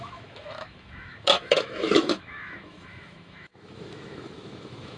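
An aluminium plate-lid clanking onto an aluminium cooking pot: a couple of sharp metallic knocks and a short rattle about one and a half seconds in. A steady low noise follows.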